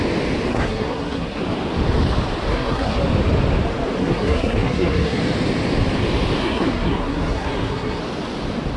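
Ocean surf breaking and washing against the shore, a steady heavy rumble, with wind buffeting the microphone.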